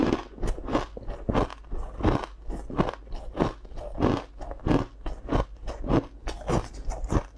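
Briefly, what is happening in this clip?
Rapid, continual crunching and chewing of frozen sweet ice balls coated in green powder, bitten and chewed close to a clip-on microphone.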